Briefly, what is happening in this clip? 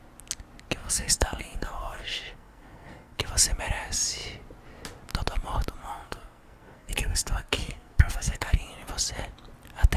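A man whispering in short breathy phrases, ASMR-style, with sharp clicks between them.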